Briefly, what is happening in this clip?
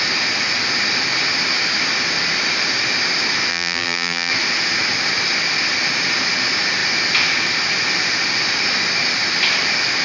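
Electrostatic disk bell spray painting system running: a steady, loud rushing hiss with a high-pitched whine held at constant pitch, from the bell's air-driven spinning and the spray booth's airflow.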